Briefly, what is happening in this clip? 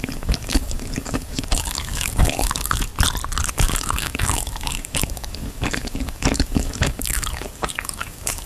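Close-miked chewing of a dense, fudgy wagashi (Japanese bean-paste sweet): rapid irregular wet clicks and smacks of the mouth and lips.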